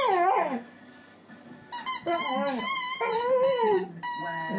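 A husky's wavering, voice-like 'talking' calls mixed with the squeaks of a rubber duck squeaky toy he is chewing. A brief pause about a second in, then more talking, and a long squeak near the end.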